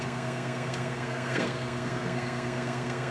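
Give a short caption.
Microwave oven running with a steady low hum. A few faint clicks and ticks sound over it.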